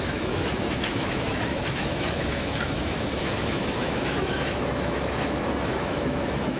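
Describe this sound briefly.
Freight train of CXD coal wagons rolling slowly past at close range, the wheels clicking over the rail joints, with a few brief wheel squeals. Cicadas shrill steadily in the background.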